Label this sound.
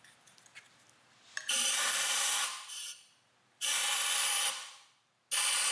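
air blow gun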